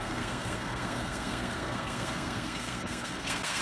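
Cooling fans of a running Athlon 64 X2 desktop computer with a steady hum, spinning even though the BIOS reports a CPU fan failure or low fan speed. A brief noise sounds near the end.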